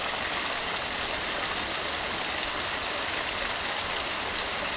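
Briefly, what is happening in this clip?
Steady rushing of water pouring over a small stone weir.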